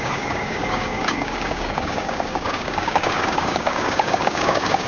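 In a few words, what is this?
horse hooves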